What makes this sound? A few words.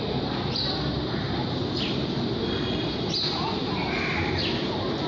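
animal call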